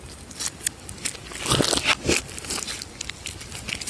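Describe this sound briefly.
Hands squeezing, folding and stretching glossy slime with foam beads mixed in: irregular sticky clicks, pops and crackles, some sharper than others, with short pauses between handfuls.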